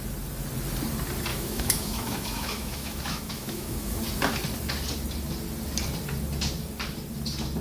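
Irregular clicks and taps from an Eclectus parrot moving about its wire cage, with one sharper click about one and a half seconds in, over a steady low hum.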